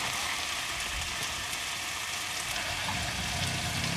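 Beef chunks sizzling steadily as they brown in oil in a pan crowded with too much meat to sear well. A low hum comes in about three seconds in.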